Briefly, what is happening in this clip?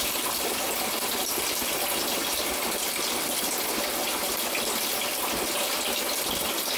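Sole fish frying in coconut oil in a pan: a steady sizzle, with a few clicks and knocks.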